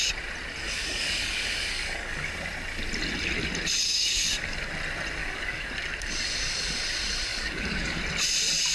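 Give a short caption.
Scuba diver breathing through a regulator underwater, heard through a GoPro's waterproof housing.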